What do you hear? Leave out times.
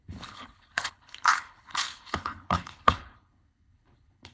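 Plastic treat pouch crinkling and crackling as it is handled.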